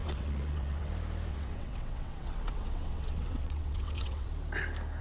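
A steady low engine drone, with a few faint light clinks over it.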